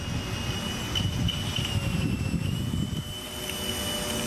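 High, steady whine of a homemade RC racing boat's small electric motors running at speed, over a low rumbling noise.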